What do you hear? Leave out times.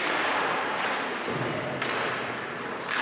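Four sharp knocks from the game in play, over a steady background noise of the venue.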